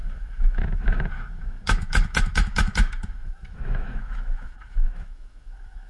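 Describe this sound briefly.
Paintball markers firing.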